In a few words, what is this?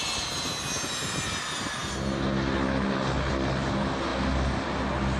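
aircraft engine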